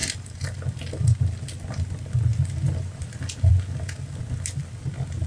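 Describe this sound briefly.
Wood fire burning in a stove's firebox.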